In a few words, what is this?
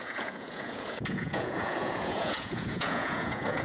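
skateboard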